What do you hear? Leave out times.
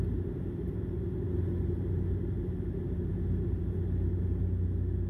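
Cabin noise of a Bombardier Dash 8-400 in flight, heard from a seat beside the wing: a steady low drone from the Pratt & Whitney Canada PW150A turboprop and its six-blade propeller.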